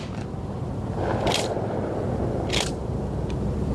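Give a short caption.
Shotgun shots from a 12-gauge firing low-base birdshot.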